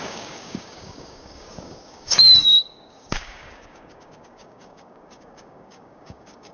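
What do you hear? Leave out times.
Firecrackers going off: a fuse hisses.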